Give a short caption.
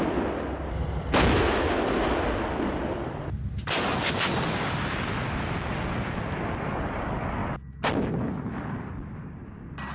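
Self-propelled howitzers firing: several heavy gun blasts.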